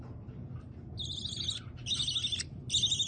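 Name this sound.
bird chick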